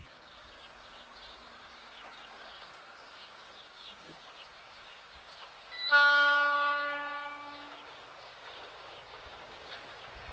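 Metre-gauge diesel locomotive sounding its horn: one long single-note blast about six seconds in, fading away over a second or two as the train approaches.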